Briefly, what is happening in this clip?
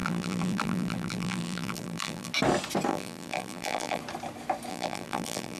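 Hand screwdriver turning screws into a band saw's plastic motor housing, with many sharp, irregular clicks and clinks of the tool and the plastic and metal parts being handled.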